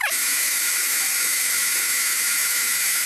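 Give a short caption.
Drill running steadily with an arrowhead (spear-point) tile bit grinding into marble-pattern tile.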